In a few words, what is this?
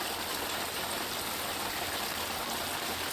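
rain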